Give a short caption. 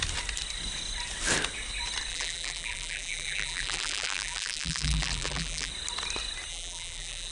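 Designed jungle soundscape.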